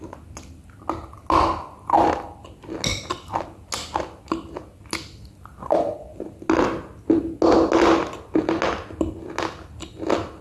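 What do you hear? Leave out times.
Close-up bites and chewing of dry clay pieces: sharp, irregular crunches in clusters, with quieter chewing between them.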